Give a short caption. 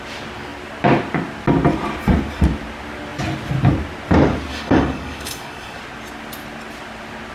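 Kitchen pots, bowls and spoons clinking and knocking in scattered, sharp strikes.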